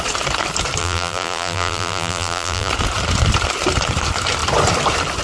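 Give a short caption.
Light drizzle falling on the sea and the boat: an even hiss scattered with many small, irregular raindrop ticks, over a low rumble.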